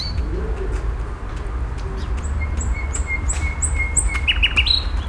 Hasenheide, Columbiadamm, Berlin - Nightingale, traffic and funfair noise
Hasenheide park, Berlin, this nightingale could not be disturbed by the approaching recordist... she continued singing further sounds of the near by funfair, distant traffic, etc.
(Sony PCM D50, DPA4060)